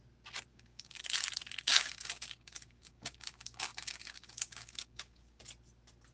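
Foil wrapper of a hockey trading-card pack being torn open and crinkled by hand. A dense burst of tearing and crackling about a second in is followed by scattered crinkles and clicks as the cards are handled, dying away near the end.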